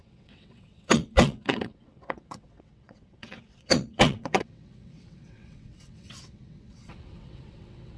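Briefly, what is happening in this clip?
A steel eyelet-setting punch struck on a round steel anvil to set metal eyelets in a strap.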